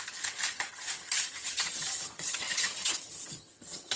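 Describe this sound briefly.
A sheet of A4 paper being folded and creased by hand into a paper airplane: irregular short crinkling and rustling strokes as folds are pressed flat.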